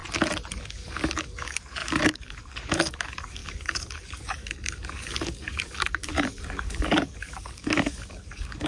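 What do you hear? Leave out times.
A camel chewing thorny twigs at close range.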